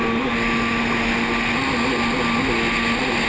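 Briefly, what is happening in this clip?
Racing jet ski's engine running hard.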